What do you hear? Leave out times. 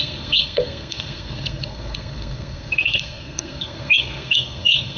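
Ducklings peeping.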